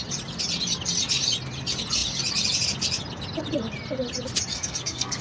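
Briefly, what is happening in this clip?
Small birds chirping continuously, many quick high chirps overlapping.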